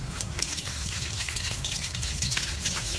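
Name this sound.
water tap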